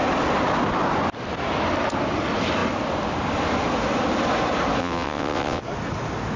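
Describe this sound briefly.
Loud, steady roar of a low-flying Airbus A320 jet airliner on approach with its landing gear down.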